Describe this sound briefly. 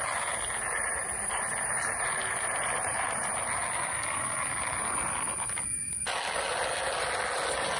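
Plastic toy auto-rickshaws pushed by hand along a road surface, their wheels and gearing giving a steady whirring rattle.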